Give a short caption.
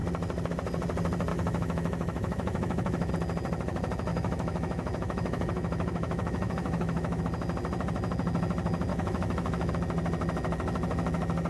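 Steady drone of a helicopter's engine and rotor heard from inside the cabin.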